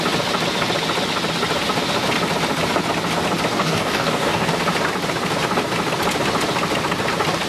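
Steady, rapid mechanical clatter and knocking of engine machinery running without a break.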